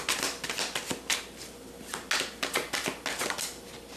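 A deck of oracle cards being shuffled by hand: a quick, irregular run of card clicks and flicks, then one louder snap near the end.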